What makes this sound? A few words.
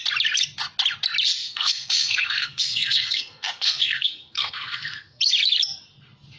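budgerigar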